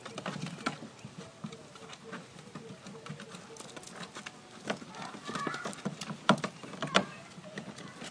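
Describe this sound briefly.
Labrador puppies' paws pattering and splashing faintly in shallow water in a plastic kiddie pool, with scattered light taps and clicks.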